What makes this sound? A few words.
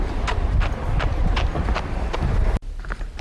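footsteps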